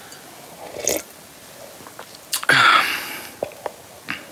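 Mouth sounds of someone sipping a drink from a glass: small wet clicks, with a short breathy exhale about three seconds in as the loudest sound.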